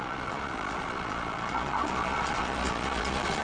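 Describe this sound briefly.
SL Hitoyoshi steam train heard from inside a passenger coach while running.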